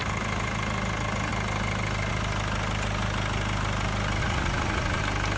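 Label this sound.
diesel engine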